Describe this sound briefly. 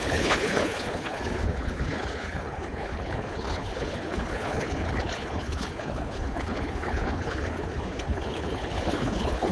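Wind buffeting the microphone in an uneven low rumble, over small waves washing against the rocks of a breakwater.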